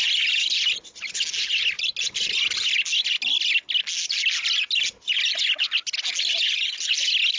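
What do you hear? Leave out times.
Show-type budgerigars chattering and warbling: dense, fast chirping with a few brief breaks.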